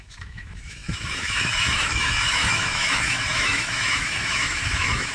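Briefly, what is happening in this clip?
Hand-cranked ice auger boring through lake ice.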